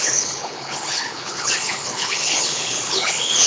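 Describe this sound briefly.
Outdoor forest ambience.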